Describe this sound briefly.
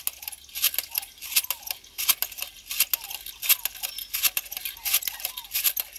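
Hand jab planter (matraca) loaded with corn seed, rattling and clinking as it is jabbed into the soil stroke after stroke while walking. A quick, irregular clatter of many small clicks.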